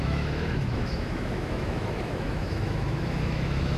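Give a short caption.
Two-wheeler engine running with steady road and traffic rumble while riding through city traffic.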